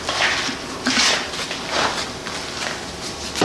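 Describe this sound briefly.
Small plastic bottles and caps handled and set down on a metal workbench: scattered light knocks, clicks and rustles.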